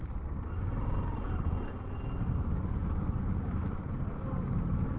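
Motorcycle engine running at low speed with road noise as the bike rides along a rough dirt road, amid street traffic.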